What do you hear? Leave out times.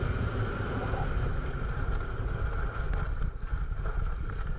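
Kawasaki Ninja motorcycle running at road speed on a gravel road, with steady engine and wind noise.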